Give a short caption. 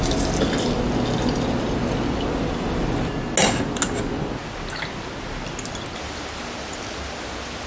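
Sharp clinks of glass and metal as a glass tea jar and a glass teapot with a stainless-steel infuser are handled.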